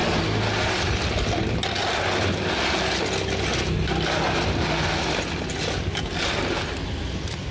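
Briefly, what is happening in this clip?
A plastic scoop digging into a tub of ice cubes.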